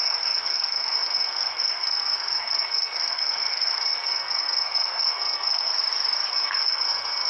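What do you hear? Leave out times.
A chorus of night insects trilling: a high-pitched, evenly pulsing chirr, with a fainter steady tone lower down and a few faint ticks.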